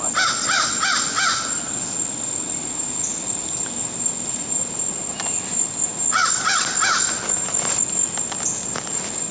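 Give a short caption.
Steady high-pitched insect drone in summer woods.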